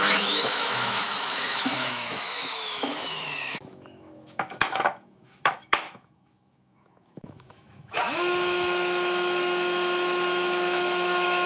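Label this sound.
wood planer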